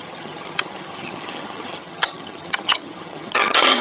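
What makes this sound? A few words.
spark plug wrench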